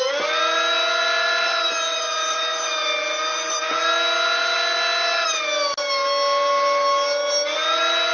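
Craftsman benchtop thickness planer running with a high motor whine as a pine pallet board is fed through. The pitch drops while the cutterhead is cutting, rises when the board clears, and falls away near the end as the motor is switched off.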